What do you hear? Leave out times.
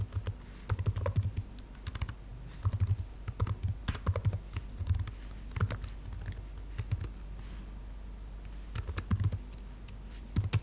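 Typing on a computer keyboard.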